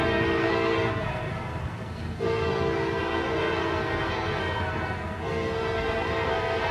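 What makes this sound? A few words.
train horn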